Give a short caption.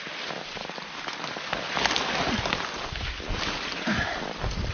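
Branches, leaves and twigs rustling and snapping as a hiker forces his way on foot through dense brush and young spruce, with footsteps, in irregular crashing bursts. The loudest bursts.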